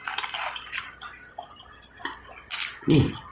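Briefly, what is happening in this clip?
Snow crab leg shells cracked and pulled apart by hand, without crackers.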